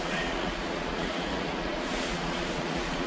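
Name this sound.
sauna suit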